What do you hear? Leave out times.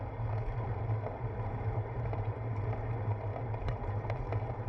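Steady wind and road noise of a bicycle riding on wet pavement, picked up by a handlebar-mounted GoPro, with a strong low hum.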